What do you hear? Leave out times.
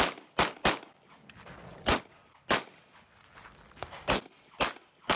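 Semi-automatic pistol firing about a dozen shots in quick strings, some in close pairs, at uneven intervals.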